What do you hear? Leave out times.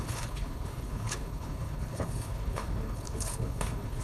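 A sushi knife slicing pork loin on a plastic cutting board: several short, sharp taps and scrapes at uneven intervals as the blade meets the board and the slices are pushed aside, over a steady low hum.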